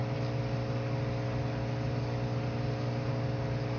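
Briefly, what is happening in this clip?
A steady low hum with several constant tones above it, without break: aquarium equipment running.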